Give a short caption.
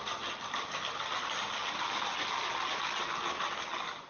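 Treats rattling inside a bottle being shaken.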